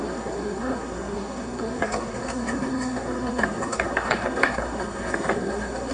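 Small clicks and taps from handling a petri dish and a wire inoculation loop, a quick run of them in the middle, over a steady low hum.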